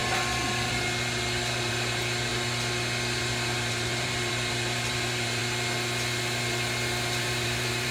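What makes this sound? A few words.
machine hum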